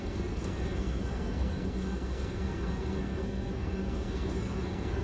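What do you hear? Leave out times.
BNSF covered hopper cars of a grain train rolling past at close range: a steady heavy rumble of steel wheels on rail.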